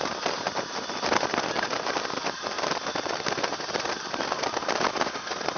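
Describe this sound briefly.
Wind rushing and buffeting on a motorcycle-mounted camera's microphone, with a dense crackling texture, over the motorcycle running. It grows steadily louder as the bike picks up speed.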